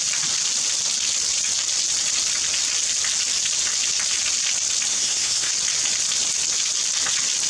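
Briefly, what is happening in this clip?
Steady rain: a dense, even hiss of countless drops with a fine patter, unchanging throughout.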